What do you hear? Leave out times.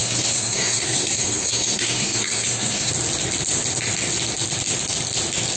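Rainwater leaking through the concrete ceiling and splashing onto a flooded floor: a steady watery rush broken by many sharp drips and splatters.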